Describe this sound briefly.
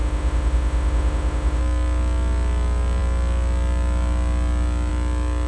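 Steady electrical hum, deep and unchanging, with many overtones stacked above it.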